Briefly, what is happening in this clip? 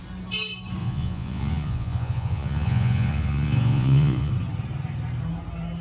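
Street traffic.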